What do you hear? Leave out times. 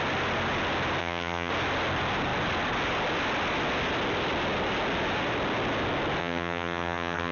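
325 quad (ATV) engine running under way.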